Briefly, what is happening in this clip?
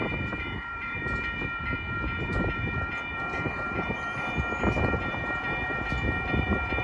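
Railroad crossing warning bell ringing steadily while the crossing gates lift after a train has passed.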